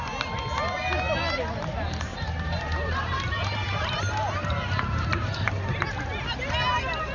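A crowd of spectators talking and calling out while a pack of children run past on grass, with the patter of many running feet.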